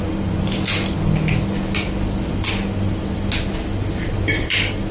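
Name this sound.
lettuce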